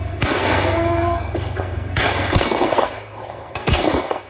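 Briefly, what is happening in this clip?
Over-and-under shotgun firing on a sporting clays course.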